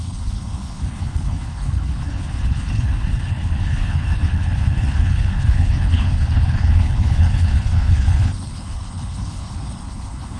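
Low rumble of road traffic on an elevated highway viaduct, swelling over several seconds and then cutting off abruptly about two thirds of the way through.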